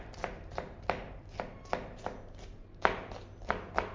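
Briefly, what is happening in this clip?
Kitchen knife chopping a green bell pepper on a plastic cutting board.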